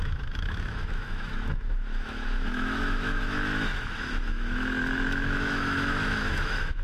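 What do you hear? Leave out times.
KTM dirt bike engine running under way, its pitch climbing again and again as the throttle is opened, with short breaks where the throttle is shut. Wind rushes steadily over the microphone.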